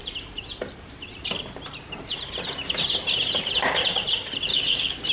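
A brood of two-day-old baby chicks peeping: many short, high cheeps overlapping, sparse at first and growing into a steady chorus about two seconds in. A few knocks come from the plastic brooder heat plate being handled and lifted.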